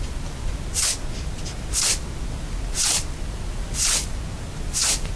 A salt shaker
Shaker, Salt